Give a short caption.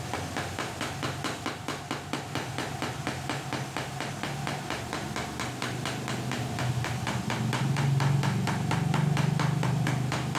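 Toyota Avanza electric in-tank fuel pump running out of the tank, spitting fuel from its outlet in a rapid, regular pulsing over a low motor hum that swells at times. The sound is faint.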